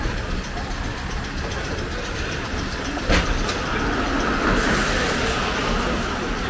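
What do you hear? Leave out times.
Moving walkway running with a steady low mechanical rumble.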